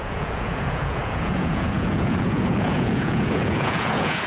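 Jet engines of a B-1B Lancer bomber at full power on takeoff: a steady, dense jet noise with a deep rumble underneath, the hiss growing a little near the end.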